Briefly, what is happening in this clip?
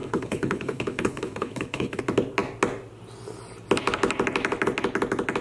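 Drum roll of rapid taps in two runs.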